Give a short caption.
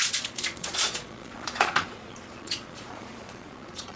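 Mud crab being eaten by hand close to the microphone: crab shell crackling and snapping with wet chewing and slurping.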